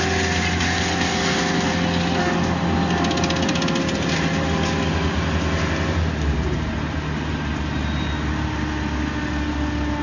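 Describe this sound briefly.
ASV RT-120 Forestry compact track loader's diesel engine running hard, driving a Fecon Bullhog drum mulcher as it grinds brush and small trees; a steady engine and drum drone with a rougher noise that swells and eases as the head bites into the material.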